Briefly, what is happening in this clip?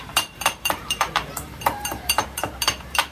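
A metal teaspoon stirring and clinking against the inside of a small steel cup.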